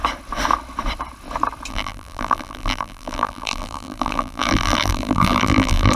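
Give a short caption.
Leaf blower engine running hard with air rushing through the tube.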